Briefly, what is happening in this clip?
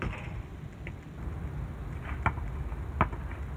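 A basketball bouncing on an outdoor asphalt court.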